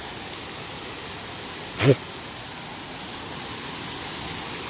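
Steady rush of water spilling over the mill creek's dam, slowly growing louder. A man's short vocal sound about two seconds in, and a click near the end.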